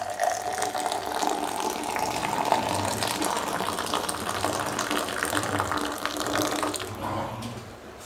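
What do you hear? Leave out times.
Just-boiled water poured in a stream into a tall glass tumbler over a spoonful of coffee, splashing as the glass fills, with the pitch of the pour rising.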